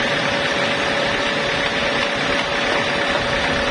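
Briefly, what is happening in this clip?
Band sawmill running steadily, its blade sawing through a thick slab of Javanese red hardwood.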